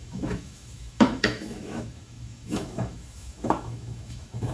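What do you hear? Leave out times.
Scattered light knocks and rubbing as a thin sheet of SmartCore vinyl flooring is pressed into the bottom of a wooden drawer, its edges pushed into the groove with a scraper.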